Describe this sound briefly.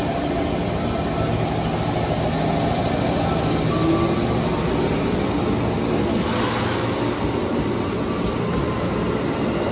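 KRL Commuter Line JR 205 series electric train running along the platform, with a steady low hum and rumble.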